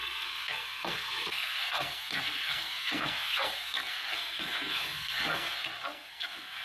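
Chopped onions and ginger-garlic paste sizzling steadily in hot oil in a kadai while a perforated steel ladle stirs them, with frequent clicks and scrapes of the ladle against the pan. The raw ginger-garlic paste is being fried off.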